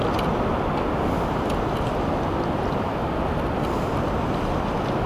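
Steady low rushing beach ambience of wind and surf, with no distinct events.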